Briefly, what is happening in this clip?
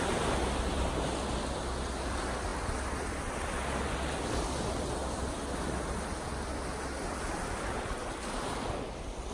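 Lake Superior surf: wind-driven waves breaking and washing onto the shore.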